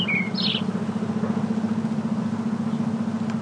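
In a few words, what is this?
bird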